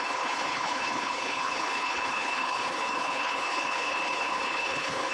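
Anex electric food processor running steadily, a loud even motor whine and whirr as it purées a batch of thick cooked lentils.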